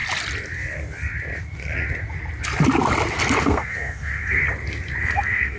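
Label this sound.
spade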